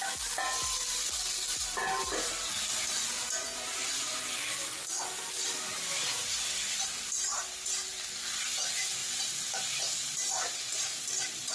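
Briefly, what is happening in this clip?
Spiced duck meat hitting hot oil and onions in a kadai.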